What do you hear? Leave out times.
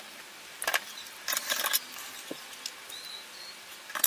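Small hand tools clicking, tapping and scraping on the metal case and aluminium cover plate of an aircraft navigation receiver as screws and parts are fitted back together: irregular sharp metallic clicks and scratches with short pauses between them.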